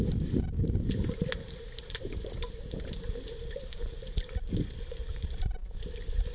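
Underwater sound picked up by a camera while snorkeling: low rumbling water movement, a steady wavering hum, and scattered faint clicks and crackles.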